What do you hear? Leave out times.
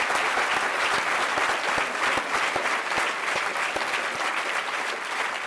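Audience applause.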